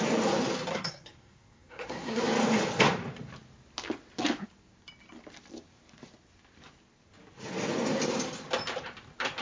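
Rummaging in a metal tool-chest drawer: three bursts of sliding and rattling tools, about a second each, with a few sharp clicks between them.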